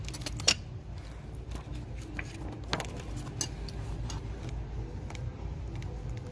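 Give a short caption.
Hands handling and leafing through scrapbook paper pads on a store shelf: light clicks, taps and rustles of paper sheets.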